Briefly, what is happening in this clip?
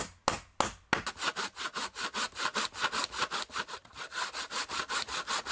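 Hand tools working timber boards: runs of quick, even strokes broken by short pauses.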